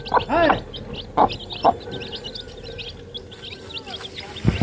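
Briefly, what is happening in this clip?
A brood of baby chicks peeping constantly, many rapid high-pitched cheeps overlapping.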